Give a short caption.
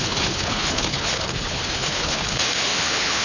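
Heavy rain and hail pouring down, a steady hiss.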